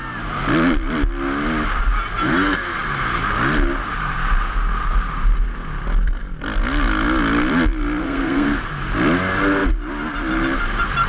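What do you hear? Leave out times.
Motocross bike engine revving hard under racing load, heard from onboard. Its pitch climbs and drops again and again as the rider opens and shuts the throttle and shifts through the gears.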